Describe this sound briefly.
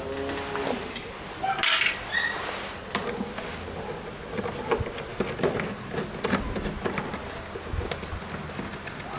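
Light clicks and ticks of a screwdriver working out the screws of a Fiat Grande Punto's plastic air-filter housing.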